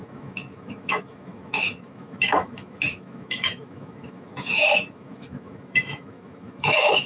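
Metal fork clinking and scraping against a ceramic bowl while eating noodles: about a dozen short sharp taps, with two longer, louder sounds about four and a half seconds in and near the end.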